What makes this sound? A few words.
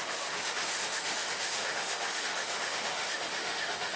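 steam train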